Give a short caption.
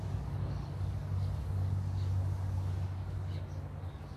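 A steady low hum with a few faint, short bird chirps over it.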